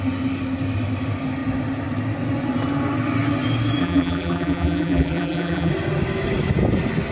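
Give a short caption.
Aircraft engines running steadily, a continuous low hum over a noisy roar.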